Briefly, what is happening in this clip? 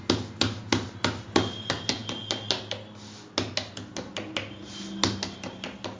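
Jowar (sorghum) bhakri dough being patted flat by hand on a floured steel plate.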